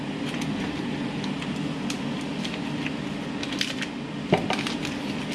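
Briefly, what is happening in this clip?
Ninja Foodi 2-basket air fryer running with a steady fan hum. Over it come a few scattered knocks and scrapes of cooking in a pot.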